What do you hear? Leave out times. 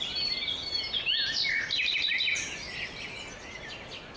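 Small birds chirping and twittering, many quick calls overlapping.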